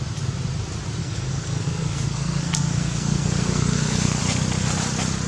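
A steady low engine hum, a little louder in the middle, with a few faint clicks over it.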